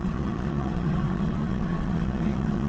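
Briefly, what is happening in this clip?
Mini jet boat engine starting and running at a fast idle, out of the water on a garden hose for a flush test.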